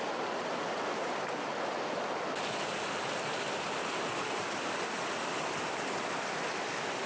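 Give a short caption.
Rushing water of the Chalhuanca river running fast over stones in rapids, a steady rush.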